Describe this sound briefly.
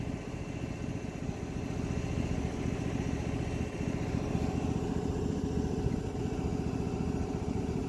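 Engine of a ride-on miniature train running steadily, a continuous even hum.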